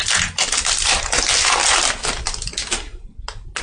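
Foil wrapper of a Panini Select football card pack being torn open and crinkled by hand. It makes a dense crackling for about three seconds, then two or three short crackles near the end.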